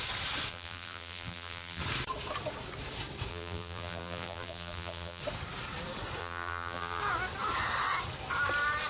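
Chickens clucking: a run of short clucks, then a few louder, higher calls near the end. At the start, the wet squelch and plastic rustle of a gloved hand kneading sliced pork in a steel bowl.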